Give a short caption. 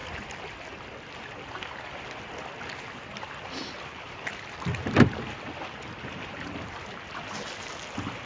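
Steady wind and water noise around a bass boat, broken by scattered sharp knocks and clicks.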